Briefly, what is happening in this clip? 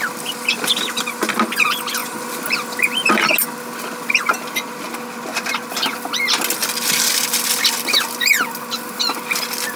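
Kitchen handling sounds while assembling tacos at the stove: scattered clicks, taps and brief rustles of utensils, tortillas and food packaging over a steady background hum.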